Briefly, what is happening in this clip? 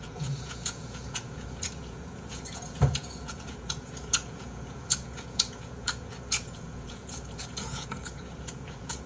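A person eating pizza close to the microphone: wet chewing and lip-smacking clicks, with light clatter of a plate being handled.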